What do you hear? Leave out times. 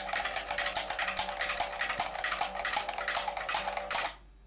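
Small electric motors of a model automatic car-parking mechanism at work.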